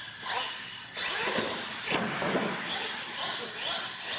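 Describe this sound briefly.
Radio-controlled monster truck running on a concrete floor: its motor whines up and down in pitch as it speeds up and slows, with repeated knocks from bumps and landings. Voices can be heard in the background.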